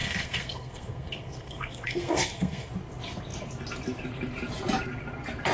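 Rinse water draining and trickling in a kitchen sink, with light clinks of stainless steel bowls being handled. Two sharp knocks, about two seconds in and again near the end, are the loudest sounds: bowls set down on the cutting board.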